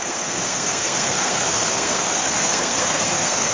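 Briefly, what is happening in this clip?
Mountain stream water running over rocks.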